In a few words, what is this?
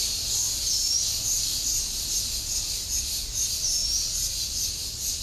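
birds and insects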